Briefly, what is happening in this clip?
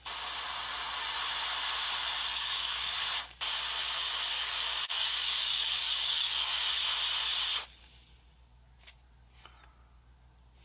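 Gravity-feed airbrush spraying thin flat yellow acrylic at high pressure.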